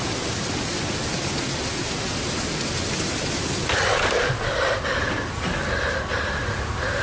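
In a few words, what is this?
hiss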